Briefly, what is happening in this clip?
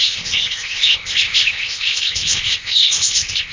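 A flock of budgerigars chattering.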